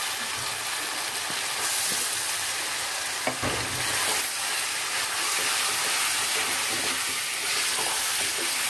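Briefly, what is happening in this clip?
Raw beef pieces frying in hot oil and spice paste in an aluminium pot, stirred with a wooden spatula: a steady sizzle with a few knocks of the spatula and meat against the pot.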